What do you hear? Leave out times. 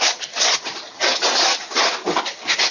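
A domestic cat making close-up animal noises right by the microphone.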